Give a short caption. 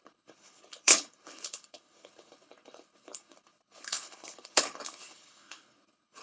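A cardboard package being cut open with a knife and its wrapping pulled apart: crinkling and tearing, broken by three sharp snaps.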